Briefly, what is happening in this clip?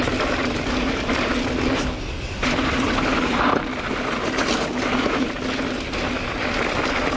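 Mountain bike ridden fast down a rough trail.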